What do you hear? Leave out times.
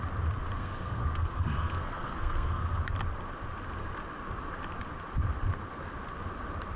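Whitewater creek rapids at about 1,600 cfs rushing steadily around a kayak, with paddle splashes and water ticking on the camera.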